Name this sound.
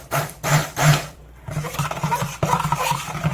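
stick blender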